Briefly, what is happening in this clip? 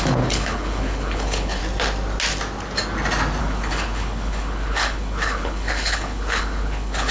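Knife cutting bell peppers by hand: irregular light clicks and knocks as the blade and the pepper pieces hit the wooden board and a plastic container, with a few louder knocks.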